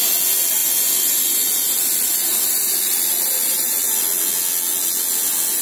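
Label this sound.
tattoo machine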